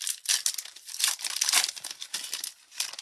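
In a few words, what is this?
card pack wrapper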